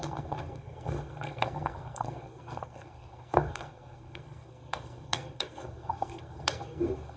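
A spatula stirring thick bitter gourd gravy in an open pressure cooker: wet squelching with scattered knocks of the spatula against the pot, a stronger knock about three seconds in, over a low steady hum.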